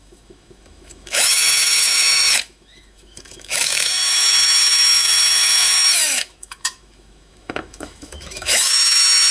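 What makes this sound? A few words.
cordless drill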